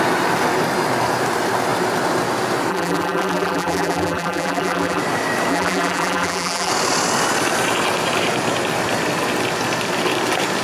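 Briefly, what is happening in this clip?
Tri-ang and Lima OO-gauge model trains running on sectional track.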